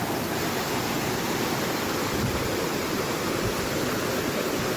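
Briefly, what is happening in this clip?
Steady rush of a rocky mountain stream, water running over boulders and small cascades.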